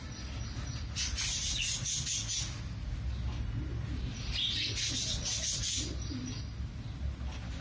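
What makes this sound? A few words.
budgie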